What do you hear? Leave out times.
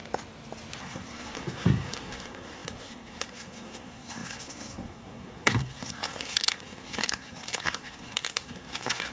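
Blocks of gym chalk crumbled and crushed by hand in a heap of powder and fragments.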